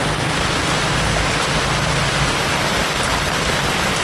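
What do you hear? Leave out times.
Medium tropical rain falling steadily, with many individual drops ticking on a dried-leaf roof.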